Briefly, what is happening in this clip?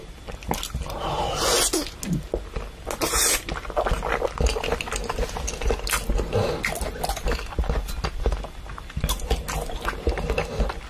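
Close-miked eating sounds: a person chewing and crunching food in the mouth, a steady run of irregular crackles and clicks with a few louder bites now and then.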